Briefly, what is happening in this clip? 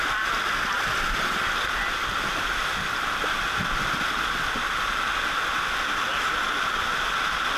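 Steady rush of whitewater flowing around an inflatable raft, with a few brief low thumps.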